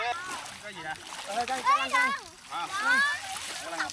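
Several voices talking and calling out over the steady splash and slosh of water.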